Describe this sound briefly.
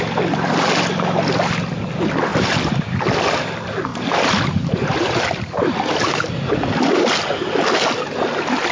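Footsteps wading through shallow river water.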